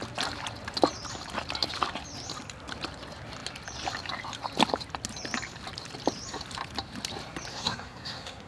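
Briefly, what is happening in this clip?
Wet slapping and squelching of hands rubbing a chili and herb paste into the skin of a raw whole duck in a metal wok, with many short taps and clicks.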